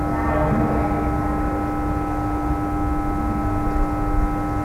kasinsky: a day in my life
...at the end of the day. Is my birthday...buzz of a streetlight...some passerby...
Ascoli Piceno AP, Italy, 27 May 2010